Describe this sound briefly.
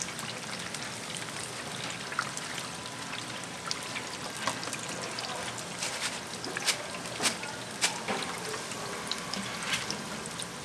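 Food deep-frying in hot oil: a steady sizzle with frequent sharp crackles.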